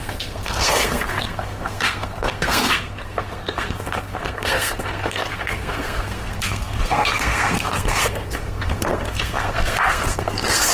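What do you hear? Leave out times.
Close chewing and crunching of chicken feet eaten by hand, with wet smacking, in irregular sharp bursts over a steady low hum.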